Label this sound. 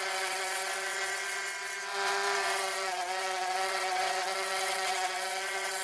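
wood lathe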